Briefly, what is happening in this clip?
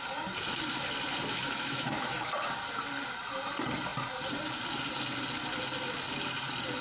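Kitchen faucet running steadily into a sink during hand dishwashing, with glasses, a mug and plastic containers knocking and clinking against each other and the sink about half a dozen times.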